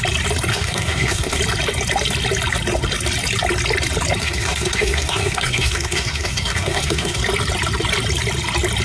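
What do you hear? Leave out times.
Water trickling and splashing steadily into a koi pond, the constant flow of the pond's filtration return.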